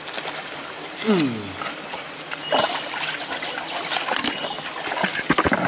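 Steady rush of a flowing river over shallow rapids, with a short downward-gliding call about half a second in and several sharp knocks near the end.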